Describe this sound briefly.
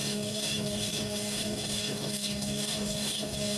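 Electric treadmill running at a steady speed: an even motor hum with a fast, regular ticking from the moving belt.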